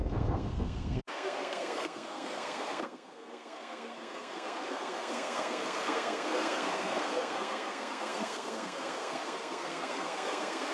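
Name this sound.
water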